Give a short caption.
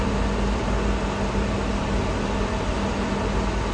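Convenience-store instant-ramen cooking machine, an induction cooker, running with a steady hum while noodles cook in a paper bowl on its plate.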